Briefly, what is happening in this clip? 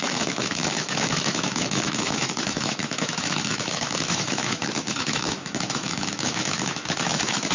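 Ground fountain firework spraying sparks.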